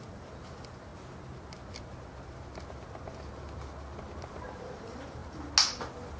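Eclectus parrot pair during beak-to-beak courtship feeding: one loud, sharp click-like snap about five and a half seconds in, with a few faint ticks and a low steady hum.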